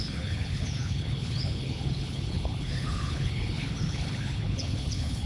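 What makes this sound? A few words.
bird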